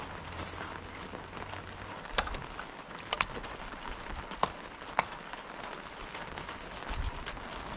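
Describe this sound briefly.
Steady rain falling, with a few sharp drop impacts standing out now and then.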